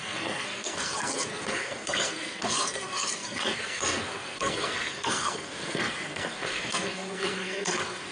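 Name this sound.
stirring pan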